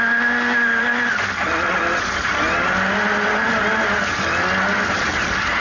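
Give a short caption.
Turbocharged engine of a Formula Xtreme off-road race buggy, heard from inside the cockpit, revving hard with its pitch rising, holding and dropping several times as the driver works through the gears. It is running on wastegate spring pressure only, well down on its boost-controlled power.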